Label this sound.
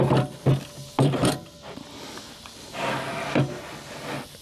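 wood handling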